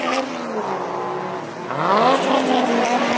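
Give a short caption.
Drift cars' engines revving high and dropping again and again as the cars slide, with tyres squealing and skidding on the asphalt.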